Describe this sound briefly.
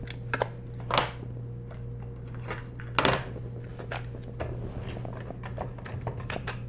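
Scattered sharp clicks and taps of hard plastic: a cassette case being handled and opened and the tape fitted into a portable cassette recorder.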